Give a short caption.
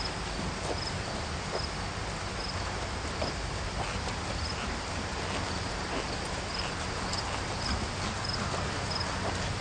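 A horse's hooves trotting on gravel-and-sand arena footing: soft, irregular thuds.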